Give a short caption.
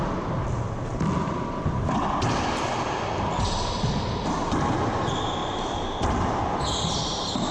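Racquetball doubles rally: the rubber ball repeatedly smacking off racquets, walls and the hardwood floor, echoing in the enclosed court.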